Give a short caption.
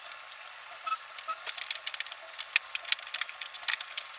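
Scattered light clicks and clinks of hand tools and metal and plastic parts as a scooter's front end is reassembled.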